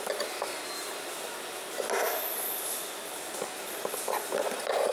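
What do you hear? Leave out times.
Handling noise of a steel cleaver blade and a rubber handle wrap on a plywood bench: scattered clicks, taps and rustles.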